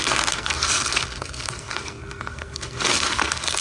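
Brown paper takeout bag crinkling and rustling as food is pulled out of it, in two spells: one at the start and a shorter one about three seconds in, with a few small crackles between.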